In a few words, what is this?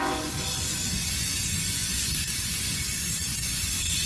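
freight train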